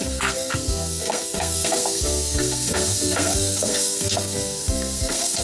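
Butter and chopped garlic sizzling in hot oil in a nonstick pan as a spatula stirs them, with frequent light clicks and scrapes of the spatula against the pan. Low steady tones run underneath.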